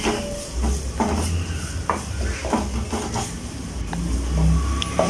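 Wooden spatula stirring and scraping chopped onions around an aluminium pot as they sauté in oil: a handful of separate scrapes and knocks over a low rumble.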